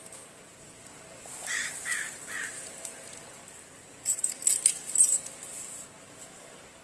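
A bird calling three times in quick succession, then a quick cluster of sharp clicks and rustles, like handling noise close to the microphone.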